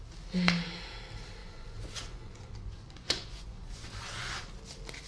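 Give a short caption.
Tarot cards being handled on a cloth-covered table, slid and laid down.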